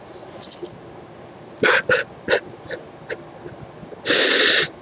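A person breathing in short, breathy gasps, then one longer, louder noisy breath about four seconds in.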